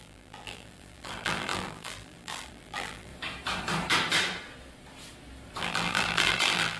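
Kottu roti being chopped on a flat-top griddle with metal blades: irregular clanking metal strikes, sparse at first, then a fast, dense run of clatter from about five and a half seconds in.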